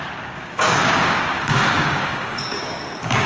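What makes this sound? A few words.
basketball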